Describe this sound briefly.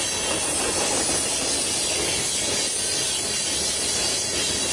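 Freight train of loaded tank cars and covered hoppers rolling past close by: a steady loud rumble of steel wheels on rail with clickety-clack over the rail joints.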